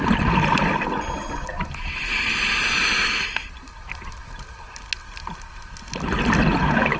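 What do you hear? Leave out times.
A scuba diver breathing through a regulator, heard through an underwater camera housing. A hissing inhale alternates with a bubbling, rumbling exhale, about five breaths at a slow, even pace.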